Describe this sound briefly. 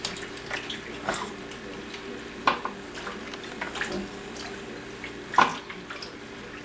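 Bathwater splashing and dripping in a small baby bathtub as a hand washes a newborn with a washcloth: scattered small, irregular splashes.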